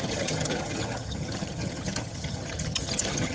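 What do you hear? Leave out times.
Open fire of wood embers and straw crackling and popping under a rodent carcass as it singes.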